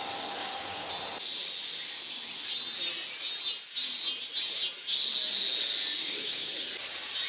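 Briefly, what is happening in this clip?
Steady high-pitched chorus of insects.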